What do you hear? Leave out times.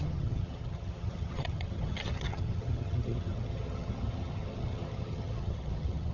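Taxi engine idling, heard from inside the cabin.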